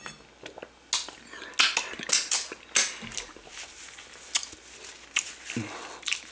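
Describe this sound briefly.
Close-miked eating of fufu dipped in cocoyam soup with meat: wet chewing and lip smacking, with irregular sharp mouth clicks.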